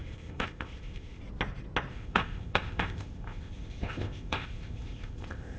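Chalk writing on a blackboard: a quick, irregular series of short faint strokes and taps as the chalk meets the board.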